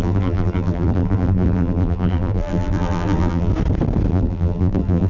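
Car engine pulling hard under acceleration, mixed with heavy wind rush on the microphone from riding in a convertible with the top down.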